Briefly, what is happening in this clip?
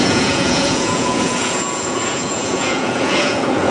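Container freight train's flat wagons rolling past close by, their wheels squealing in many short high tones over a dense rumble and clatter.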